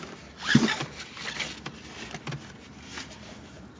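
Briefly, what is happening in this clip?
Thin tie-down strap webbing being pulled through its metal buckle and tightened.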